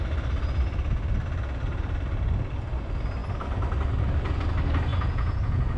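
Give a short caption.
Steady low rumble of engine and road noise from a vehicle driving slowly along a road, with a few faint, short high chirps now and then.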